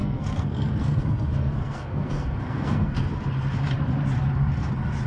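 Outboard engines of an Intrepid 323 center-console boat running at low speed with a steady low drone, with frequent short knocks and slaps over it.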